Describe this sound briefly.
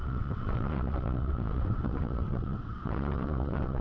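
Heavy wind buffeting the microphone of a bicycle on a fast downhill descent, with a steady high hum throughout and a few brief knocks.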